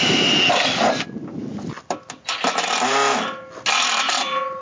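Cordless drill/driver driving a screw through a steel ladder bracket into a school bus's sheet-metal side. The motor runs in several short bursts, stopping and starting, with its pitch rising and falling as it spins up and slows.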